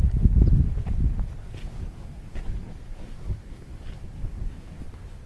Achumani Alto, La Paz
por Oscar Garcia
Our Lady of Peace, Bolivia, September 2012